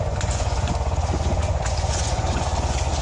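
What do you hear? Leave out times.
An engine runs steadily with a low, fast pulse, while hand clippers snip kinnow mandarins from the branches in scattered sharp clicks.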